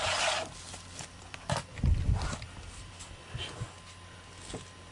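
Short rustling noise, then a sharp click and a few soft thumps, as a cat gets up and shifts about on a wooden floor among cables.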